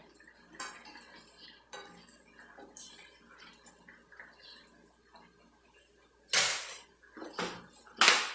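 Metal ladle stirring and scooping coconut-milk broth in a metal wok, with soft liquid sloshing and light clinks. About two-thirds of the way in come three loud, sharp clatters of kitchen utensils and containers being handled and set down, the last one the loudest.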